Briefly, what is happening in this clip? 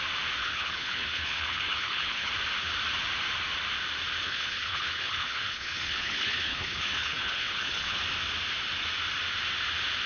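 Loud, steady rush of wind buffeting a GoPro camera's microphone during high-speed wingsuit flight, with a deep rumble beneath it.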